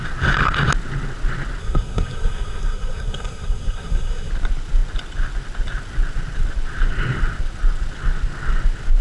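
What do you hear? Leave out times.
Wind rumbling on the microphone.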